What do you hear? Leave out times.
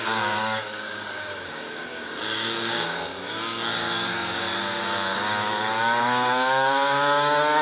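Small 50cc two-stroke minimoto (pocket bike) engines racing. Their pitch climbs and falls again and again as the bikes accelerate out of corners and lift off for the next ones.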